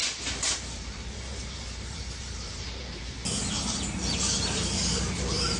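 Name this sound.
piglets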